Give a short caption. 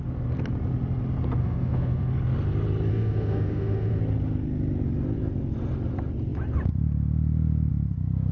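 Motorcycle engine running at low speed under the rider, its note holding low and steady.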